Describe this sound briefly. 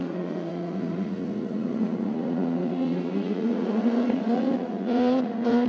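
Engines of two or more autocross buggies racing on dirt, revving up and down through the gears and growing steadily louder as the cars come nearer.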